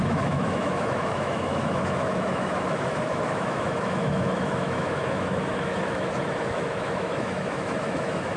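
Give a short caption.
Kubota DC-68G rice combine harvester running.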